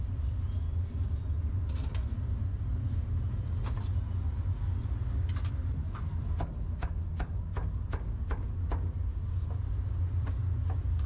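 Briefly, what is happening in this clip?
Steady rumble of street traffic with passing motorbikes and cars. Over it, a cleaver chops a roast duck on a thick wooden block.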